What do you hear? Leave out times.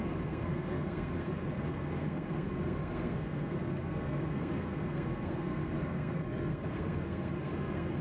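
Jet airliner in flight, heard inside the passenger cabin: a steady low rumble of engine and airflow noise with a faint even hum above it.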